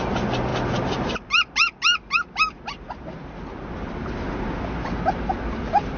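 Australian Shepherd puppy crying: a quick run of about six high-pitched, whining yips about a second in, then a few faint whimpers near the end.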